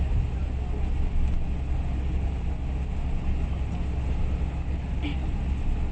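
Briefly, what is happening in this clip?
Inside a moving bus: a steady low engine and road drone, with occasional sharp clicks and rattles from the bodywork.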